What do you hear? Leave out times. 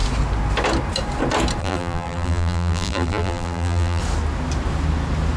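Side window glass of a VAZ-2101 door being lifted out of the door frame: a few scattered sharp clicks and knocks as the glass pane scrapes and knocks against the door's metal frame, over a low steady hum.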